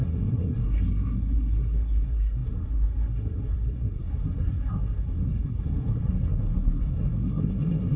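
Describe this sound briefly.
A car's engine running steadily at a crawl, heard from inside the cabin as a low drone.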